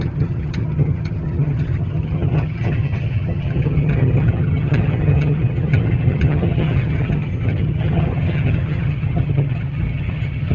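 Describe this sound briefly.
Steady low rumble of a car's engine and tyres on a wet road, heard from inside the cabin, with scattered light ticks of rain on the windscreen.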